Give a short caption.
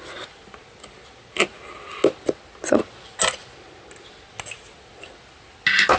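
Hands handling a cardboard box and a small plastic item.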